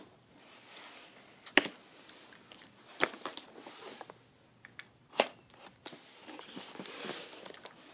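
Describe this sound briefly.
Cardboard box being slit open with a knife and handled: stretches of scraping and rustling with sharp taps and clicks scattered throughout.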